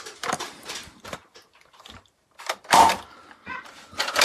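Scattered knocks and scuffs of an interior door and a handheld phone brushing against it. A sharp knock comes about three seconds in, and a louder harsh scrape comes near the end.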